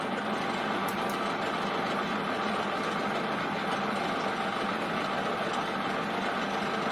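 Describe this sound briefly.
Manual metal lathe running steadily, its spindle and gear train whining while a left-hand thread is single-point cut on a turned spindle.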